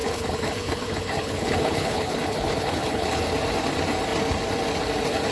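1998 Club Car DS golf cart's rear transaxle making a loud, steady racket with rapid rattling. The owner traces most of this racket to the spline shaft between the electric drive motor and the differential.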